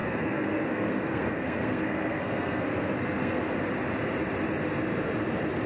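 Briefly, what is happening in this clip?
Embraer Praetor 600 business jet in flight, its twin Honeywell HTF7500E turbofans making a steady jet rush.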